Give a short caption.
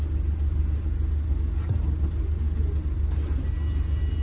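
Bus engine idling, a steady low rumble heard from inside the passenger cabin.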